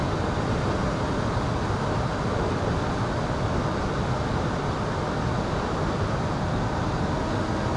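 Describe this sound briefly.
Steady rush of wind noise over the onboard camera of an FPV Penguin foam RC airplane in flight.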